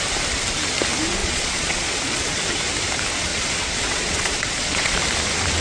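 Rain falling on a pond, a soft, even hiss with scattered ticks of single drops.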